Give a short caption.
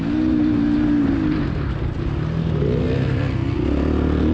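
Two-stroke motocross bike engine being ridden hard, its pitch rising and falling over and over as the throttle is worked and gears are changed.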